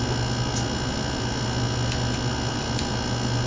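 Four short, sharp clicks of a computer mouse spread over a few seconds, over a steady low hum.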